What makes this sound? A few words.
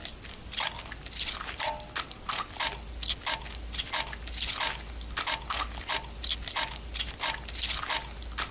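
clock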